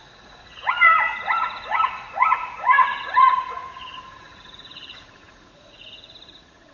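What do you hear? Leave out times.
Black-backed jackals howling in chorus: several overlapping wailing calls that rise and fall in pitch.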